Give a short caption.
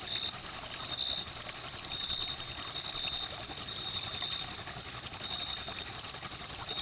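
A steady chorus of stridulating insects: a dense, rapid high trill, with short chirps from another insect repeating irregularly at a slightly lower pitch.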